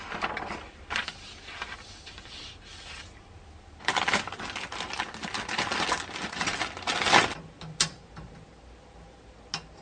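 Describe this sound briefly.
Paper sheets of a plastic model kit rustling as they are handled, in two loud stretches.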